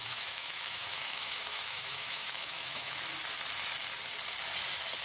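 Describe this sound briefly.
Pomfret fish shallow-frying in hot oil in an open frying pan, a steady loud sizzle.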